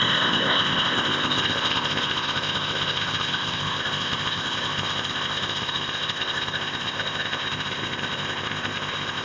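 Diesel engine sound from an OO gauge model locomotive's DCC sound decoder, running steadily through the model's small speaker.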